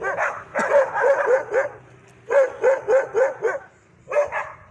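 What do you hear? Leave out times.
A dog barking aggressively in rapid volleys, burst after burst with short pauses between.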